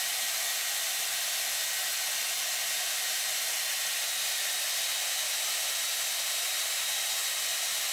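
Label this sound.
hair dryer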